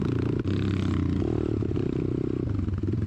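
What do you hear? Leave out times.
Pit bike engines running while riding a dirt trail, the note rising and falling with the throttle, with the bike clattering over the ground.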